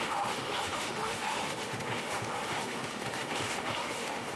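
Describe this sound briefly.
Thick coconut-caramel sauce (Tongan lolo) bubbling and popping in a wide pan as it is stirred with a wooden spoon, with a steady hum underneath.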